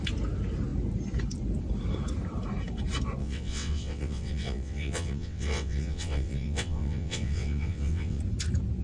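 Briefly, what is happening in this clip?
A man chewing and eating long-grain rice with his fingers: scattered faint wet clicks from mouth and fingers over a low steady rumble.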